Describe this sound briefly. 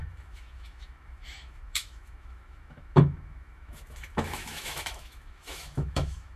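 Shrink wrap being cut and stripped off a cardboard trading-card hobby box, and the box lid opened: scattered taps, knocks and crinkles.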